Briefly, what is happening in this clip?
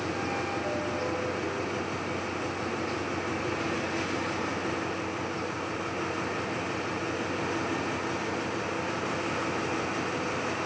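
Alsthom diesel-electric locomotive running loud and steady as it pulls the train out and passes close by.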